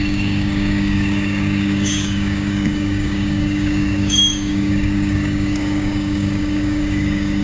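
Steady electrical hum of a self-clinching fastener insertion press's air-over-oil power unit, with three short hisses of compressed air at roughly two- to four-second gaps, the middle one the loudest.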